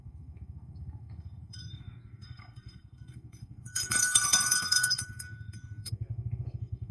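A small metal bell jingling in short bursts, then ringing rapidly with a rattle for about a second, about four seconds in, which is the loudest part. A steady low rumble runs underneath.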